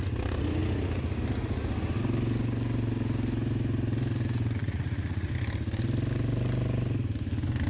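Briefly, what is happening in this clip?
Suzuki KingQuad 700's single-cylinder four-stroke engine running steadily under way as the ATV rides over a rutted, muddy trail, with occasional short knocks and clatters from the bumps.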